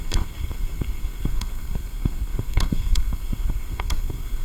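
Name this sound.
fishing reel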